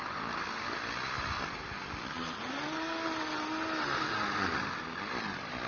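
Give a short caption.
Wheeled electric grass trimmer with a blade running and cutting grass: a motor whine over a rushing, shredding noise. The pitch rises and falls repeatedly as the blade takes and sheds load.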